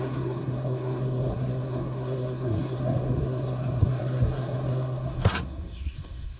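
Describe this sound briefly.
Steady low hum over a rushing background noise.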